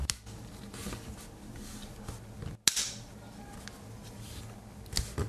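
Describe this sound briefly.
Victorinox Tinker Swiss Army knife tools being opened and snapped shut against their springs.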